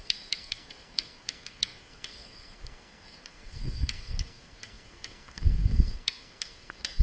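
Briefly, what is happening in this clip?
Chalk writing on a blackboard: a quick run of sharp taps and short scratches as letters are written.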